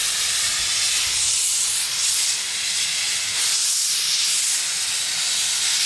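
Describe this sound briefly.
C56 160 steam locomotive starting off with its cylinder drain cocks open.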